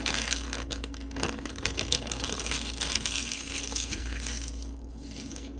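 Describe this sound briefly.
Foil wrapper of a Bowman baseball card pack crinkling as the cards are worked out of it, with many small crackles.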